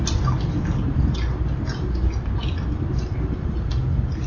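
A person chewing a mouthful of taco with her mouth closed: quiet, irregular wet chewing clicks.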